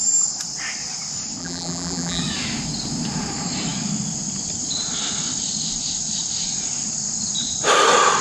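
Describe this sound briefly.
Steady, high-pitched insect chorus in the woods, faint overall, with a few soft rustles of clothing and gear.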